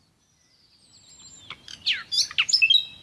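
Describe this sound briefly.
A small songbird singing in bursts.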